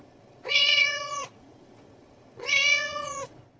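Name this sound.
cat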